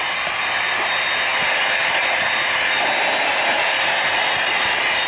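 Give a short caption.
Handheld vacuum cleaner switched on, its motor spinning up with a rising whine.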